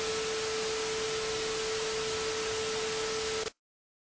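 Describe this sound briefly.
Television static.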